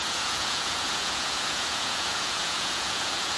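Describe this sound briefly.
Waterfall cascading down a rock face: a steady, unbroken rush of falling water.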